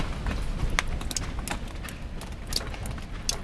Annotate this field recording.
On the old castle stairs one can meet fast runners in the evening. After the midnight last tourists disappear and you could have the feeling that the mystic atmosphere, which unfortunately got lost long time ago.